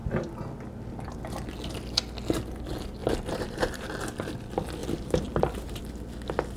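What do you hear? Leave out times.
Burbot skin being peeled off the raw flesh, gripped with needle-nose pliers and pulled by hand: a run of small, irregular crackles and clicks as the skin tears away.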